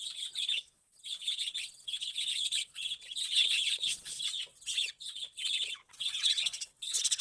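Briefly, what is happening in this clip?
A group of budgerigars chirping and chattering: a busy, high-pitched warble in long bursts, with a few short lulls along the way.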